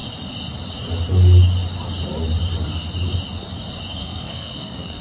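A low, drawn-out call starts about a second in and lasts about two seconds: a tiger roaring, which the listeners take to be close by. Crickets trill steadily throughout.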